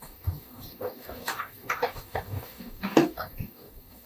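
A quiet pause in a lecture hall, with faint, scattered brief sounds from the room and audience.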